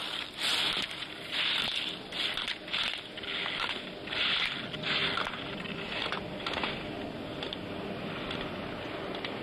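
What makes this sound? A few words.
skis on snow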